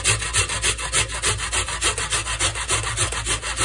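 Fresh ginger root rubbed back and forth on the fine side of a stainless steel grater, a steady rasping at about three strokes a second.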